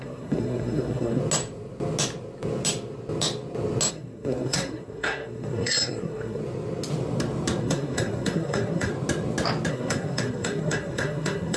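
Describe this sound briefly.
Hand hammer striking red-hot steel on an anvil horn while forging a bottle opener.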